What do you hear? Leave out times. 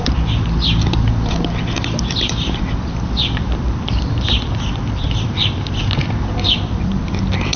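Small birds chirping, many short high chirps in quick runs, over a faint low outdoor rumble.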